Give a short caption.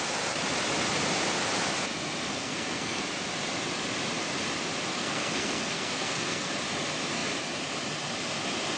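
Creek water rippling over rocks.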